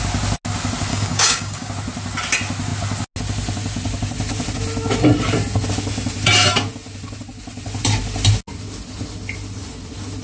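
Sliced onions sizzling as they deep-fry in oil in a metal wok, with a metal ladle stirring and clinking against the pan several times, the loudest clink about six and a half seconds in. The sound drops out briefly at a few edit cuts.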